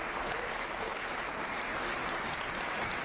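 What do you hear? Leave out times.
Audience applauding: a steady, dense wash of clapping.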